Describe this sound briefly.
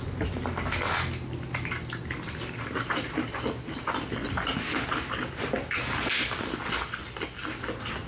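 Eating sounds: chewing and smacking on saucy seafood boil and corn on the cob, with many small wet clicks and crackles and light knocks against glass bowls.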